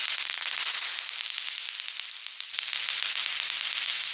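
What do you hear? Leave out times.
Pulse-type electric fish discharges picked up by antennas and turned into sound: a hissing static packed with rapid sharp clicks, with faint steady hums underneath.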